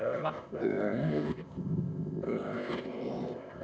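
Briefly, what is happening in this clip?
Two male lions roaring.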